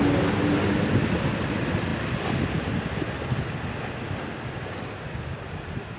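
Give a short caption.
PKP Intercity EP07 electric locomotive running light past at close range during shunting.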